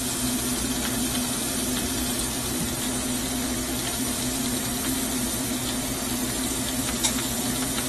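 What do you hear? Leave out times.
Shrimp and mushrooms sizzling in a skillet: a steady frying hiss with a few faint pops, over a low steady hum.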